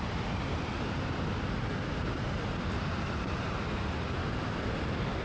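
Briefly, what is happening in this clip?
Waterfall rushing, a steady, even sound of falling water.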